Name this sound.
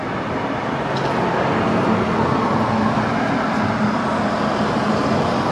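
road traffic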